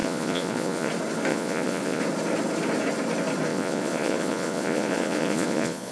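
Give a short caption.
Metal lathe running as a carbide threading insert chases an M50 x 1.5 thread in steel: a steady mechanical running noise.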